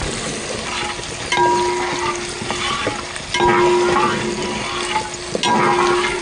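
Metal ladle stirring salted, spiced water in a large aluminium pot, with a steady swishing of the water. Three times, about two seconds apart, the ladle knocks against the pot and the pot rings on for a second or more.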